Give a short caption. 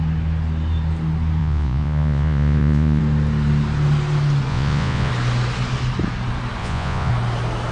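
Bobcat S650 skid steer's diesel engine running steadily.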